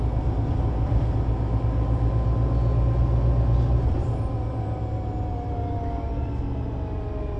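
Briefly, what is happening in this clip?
Solaris Urbino 18 IV articulated bus with a DAF diesel engine and Voith Diwa 6 automatic gearbox.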